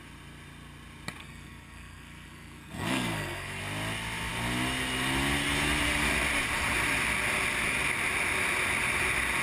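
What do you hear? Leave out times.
Motorcycle engine heard from the bike, running low and steady while cruising.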